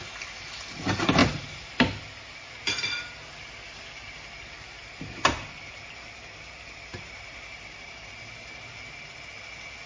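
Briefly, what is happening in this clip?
Yogurt-marinated boneless chicken sizzling in a little oil in a nonstick grill pan, while a metal spoon scrapes and clinks against the plate and pan as the pieces are pushed in and spread out, with a few heavier knocks as the pan is shifted on the stove.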